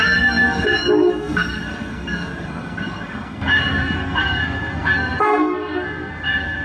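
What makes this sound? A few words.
train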